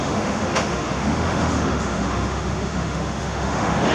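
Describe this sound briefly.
Steady low rumble with a hiss over it, like outdoor traffic-type background noise.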